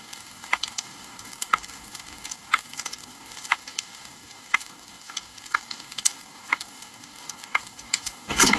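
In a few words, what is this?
clock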